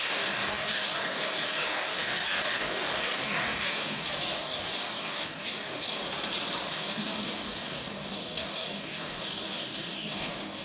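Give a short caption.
A large group of children imitating rain with their hands, a crowd of body percussion that blends into a steady hiss.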